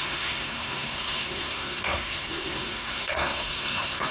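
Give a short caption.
Marinated beef strips sizzling in a hot pan as they are stir-fried, with a utensil knocking sharply against the pan about half a dozen times at uneven intervals.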